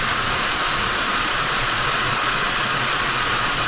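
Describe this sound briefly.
Steady, loud hiss of recording noise, unchanging throughout, with no other distinct sound.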